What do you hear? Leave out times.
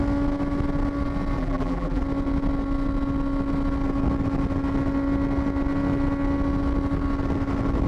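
Sportbike engine running at steady, fairly high revs while cruising, heard from the rider's helmet camera over wind rush.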